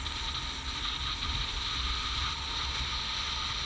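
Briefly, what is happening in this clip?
Motorcycle riding at a steady speed: steady engine and wind noise picked up by a GoPro action camera mounted on the bike, with no change in speed.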